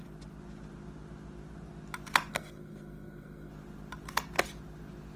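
Handheld single-hole punch clicking through paper twice, about two seconds in and again about two seconds later, each punch a quick group of two or three sharp clicks.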